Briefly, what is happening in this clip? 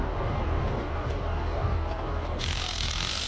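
Tractor engine idling steadily under several bursts from a cordless impact wrench running on the bolts of a row-crop cultivator's shanks.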